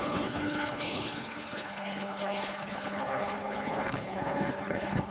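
Suzuki-powered Radical SR3 RS race cars at speed: a high-revving engine note that slides slowly down in pitch as a car goes past and away, with wind buffeting the microphone at the start and near the end.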